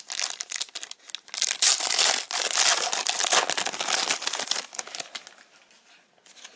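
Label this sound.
card pack wrapper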